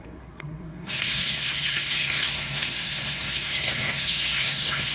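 Water from a sink faucet comes on suddenly about a second in and runs steadily into the sink, splashing over a small terracotta dish being rinsed by hand.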